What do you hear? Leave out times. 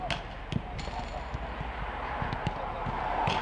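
Footballs being kicked and passed on artificial turf: sharp thuds at irregular intervals throughout, with distant voices of players calling.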